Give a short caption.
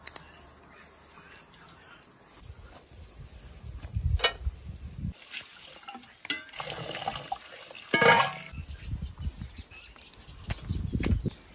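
Water splashing and trickling as bunches of fresh greens are rinsed in running water, with scattered sharp knocks and clinks from handling.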